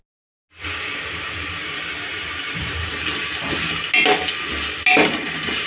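Chopped onion, green chillies and cumin sizzling in hot oil in a pressure cooker, starting after a brief silent gap about half a second in. A steel spoon stirring them clinks against the pot a few times in the second half.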